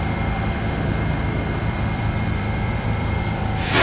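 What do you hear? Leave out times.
New York City Subway R68-family train running through an underground station.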